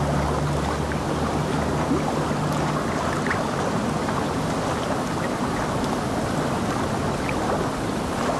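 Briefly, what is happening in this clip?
A steady, unbroken rush of water noise with its weight in the low and middle range.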